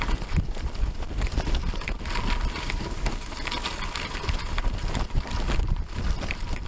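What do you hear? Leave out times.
A bicycle rolling fast over a loose gravel track, picked up by a camera riding on the bike: a constant rattle of small knocks from the stones, over a low rumble of wind on the microphone.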